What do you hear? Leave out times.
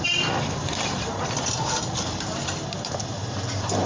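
Scattered metallic clicks and rattles of a bicycle chain being handled and fitted onto a kid's bike, over a steady hum of street traffic.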